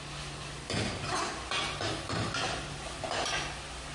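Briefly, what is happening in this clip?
A ladle knocking and scraping against a kadai as chopped carrots and onions are stirred while frying in butter.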